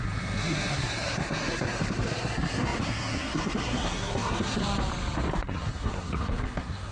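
Distant fireworks: a fast, irregular string of sharp bangs and crackles begins about one and a half seconds in and keeps going. Before it, a steady low hum cuts off.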